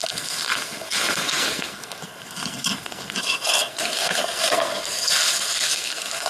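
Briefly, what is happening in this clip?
Metal camp cookware and utensils clinking and clattering as they are handled, in scattered short knocks, mixed with bursts of rustling and crinkling.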